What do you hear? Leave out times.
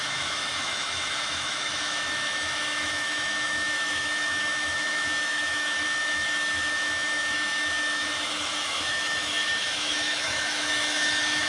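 CNC wood router's spindle running at speed with a steady high whine over a broad hiss while its rotary axis carves a wooden log.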